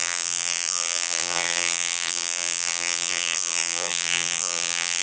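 Potatoes and pointed gourd being dry-roasted in a steel pot, sizzling steadily, while a metal spoon stirs and knocks against the pot five times.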